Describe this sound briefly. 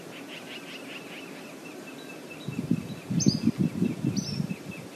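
Outdoor river ambience: a steady rush of water and air.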